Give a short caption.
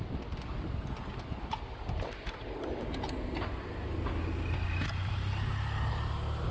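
Street traffic and wind rumble heard from a bicycle riding through town.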